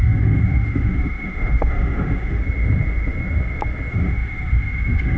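Bubbling, churning water in an aerated seaweed tank, heard from underwater through a camera housing: a dull, muffled rumble with a steady high tone over it and a couple of faint clicks, about one and a half and three and a half seconds in.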